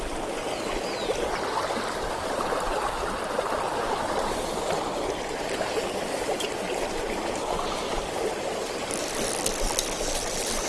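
Mountain river running over stones: a steady rush of flowing water.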